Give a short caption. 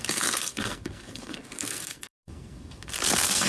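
Slime being pressed and stretched by hand.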